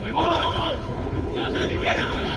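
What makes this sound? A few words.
football kick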